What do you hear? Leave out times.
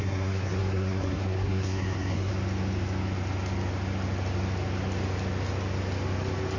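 Engine-driven rig welder running at a steady drone, with the hiss and crackle of an arc welding pipe.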